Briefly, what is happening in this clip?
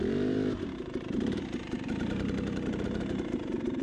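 2019 KTM 300 XC single-cylinder two-stroke engine running on a rough trail.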